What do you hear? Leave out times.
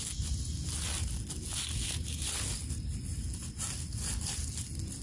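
Irregular crunching and rustling in forest-floor litter.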